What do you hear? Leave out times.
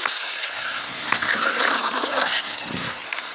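Japanese Terriers play-fighting, with dog growling in irregular spells and short scuffling clicks.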